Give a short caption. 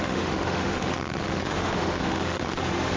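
Cabin noise of a Sikorsky S-300CBi helicopter in cruise flight: its four-cylinder Lycoming piston engine and rotor blades running steadily, loud and even, with the sound sitting mostly in low tones.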